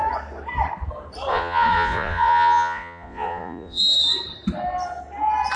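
Basketball bouncing on a hardwood gym floor while voices shout and chant in the echoing hall. A referee's whistle blows briefly about three and a half seconds in.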